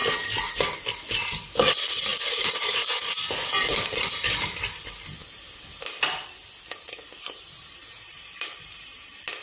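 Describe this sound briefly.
Popcorn kernels heating in oil in a stainless steel pot: the oil sizzles while a spoon stirs the kernels, rattling and scraping them against the pot.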